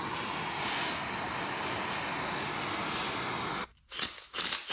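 Handheld gas torch running with a steady hiss while it heats the rusted nut on a sway bar end link. It stops abruptly about four seconds in and is followed by a few short bursts of a Milwaukee 18 V cordless impact wrench working on the heated nut.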